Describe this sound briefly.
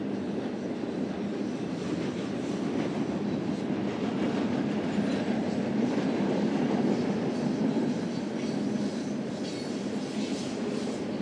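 Freight cars of a BNSF double-stack intermodal train rolling past: a steady, loud rumble of steel wheels on rail, with faint, brief high-pitched wheel squeals now and then.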